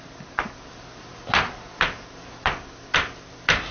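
Chalk on a chalkboard: about seven short, sharp taps and strokes, roughly one every half second, as lines are drawn.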